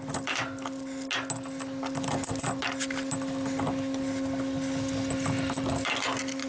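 Irregular metallic clicks and knocks of a ratchet and stud extractor working the exhaust manifold studs out of an Austin A-Series cylinder head, over a steady hum.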